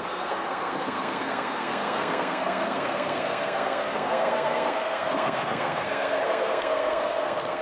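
A motor vehicle passing, its noise swelling gradually to a peak mid-way and easing off near the end.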